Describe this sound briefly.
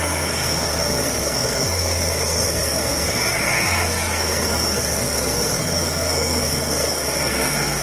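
Handheld gas torch burning with a steady hiss, heating a rear brake rotor that corrosion has bound to the hub.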